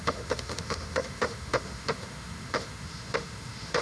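A run of about a dozen sharp, irregularly spaced taps and clicks, the loudest ones in the second half.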